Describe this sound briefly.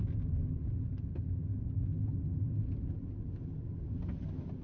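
A car driving along a winding road: a steady low engine and road rumble, with small ticks and knocks here and there.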